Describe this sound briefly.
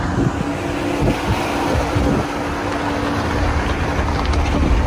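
Off-road Jeep driving slowly over bumpy slickrock: the engine runs with a low rumble, and the body and suspension knock repeatedly as it crawls over the rock.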